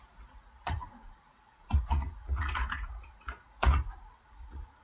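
Computer keyboard keys being pressed: a handful of separate clacks with pauses between them, a quick run in the middle and the loudest one about four seconds in.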